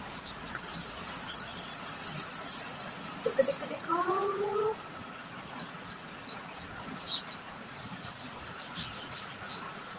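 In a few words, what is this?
parrot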